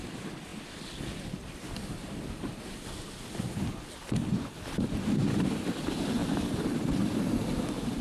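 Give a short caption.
Dog sled runners hissing over packed snow, with wind buffeting the microphone.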